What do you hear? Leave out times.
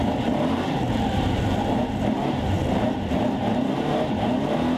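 Sprint rally car's engine heard from the car, revving up and down hard while driving on snow.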